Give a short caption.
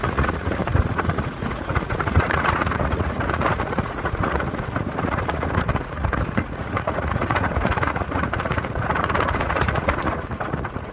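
Steady rushing noise of wind and road noise from a moving vehicle, swelling and easing.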